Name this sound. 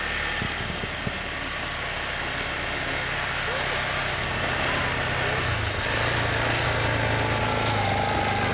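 ATV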